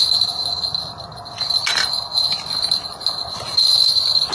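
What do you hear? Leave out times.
A small bell on a fishing rod jingles in uneven bursts.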